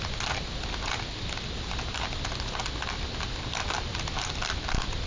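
Plastic Rubik's Cube being scrambled: its layers are twisted in quick turns, giving a scatter of light plastic clicks and clacks. Two louder knocks come about four and a half seconds in.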